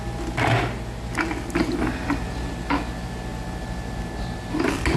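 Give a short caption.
Clicks and knocks of a wet-and-dry vacuum's plastic tank being handled.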